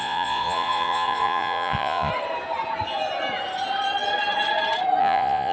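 Several conch shells blown in long, overlapping notes that drift slowly in pitch, over the chatter of a dense crowd of worshippers.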